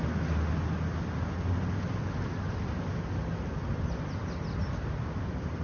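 Steady outdoor background noise with a low rumble. A little after three and a half seconds in comes a quick run of about five short, high chirps.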